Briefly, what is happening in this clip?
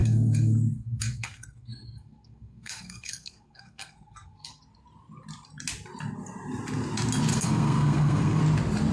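Small metal clicks and clinks of a brass doorknob assembly being handled and pulled apart by hand.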